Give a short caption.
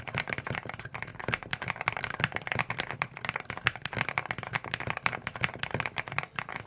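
Fast, continuous typing on mechanical keyboards, a dense run of keystroke clacks. Two different keyboards are typed on one after the other.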